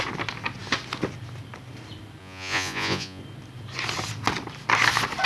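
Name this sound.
book pages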